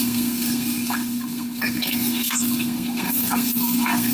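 Whiteboard eraser wiping across a whiteboard in short, faint strokes, over a steady low hum.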